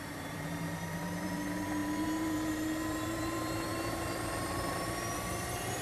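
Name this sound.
drone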